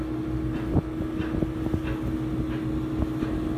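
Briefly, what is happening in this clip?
Passenger speedboat's outboard motor running steadily past on the water, a continuous engine drone.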